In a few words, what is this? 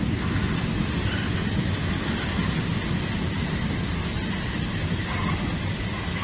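freight train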